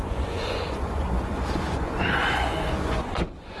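A car's split rear seatback being pulled and folded forward from the cargo area: rustling handling noise with a brief scraping sound in the middle, then one sharp click from the seat mechanism near the end.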